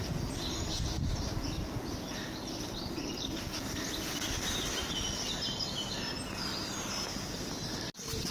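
Outdoor garden ambience: a steady low rumble with faint, scattered bird chirps. The sound cuts out for a moment near the end.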